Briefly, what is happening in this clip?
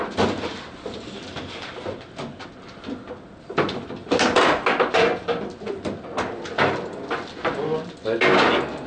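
Table-football play: the ball is struck by the plastic player figures and the rods knock and slide in the table, giving irregular sharp clacks and knocks in a small room.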